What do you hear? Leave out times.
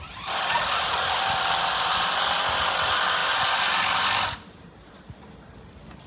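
Plastic dog house dragged across grass.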